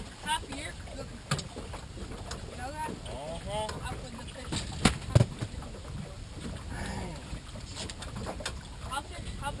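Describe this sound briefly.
Wind buffeting the microphone as a steady low rumble, with faint, indistinct voices.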